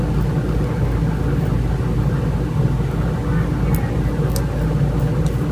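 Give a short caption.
Steady low background hum in a small room.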